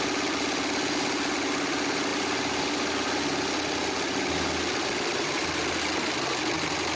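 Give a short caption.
Harley-Davidson Sportster's V-twin engine running steadily as the motorcycle is ridden along a road, with a constant rush of wind and road noise over it.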